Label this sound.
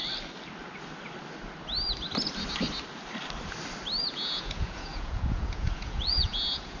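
bird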